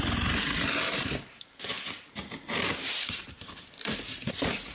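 Folding utility knife slicing through packing tape along a cardboard box seam: a steady scraping cut for about a second and a half, then scattered rustles and clicks of the cardboard being handled.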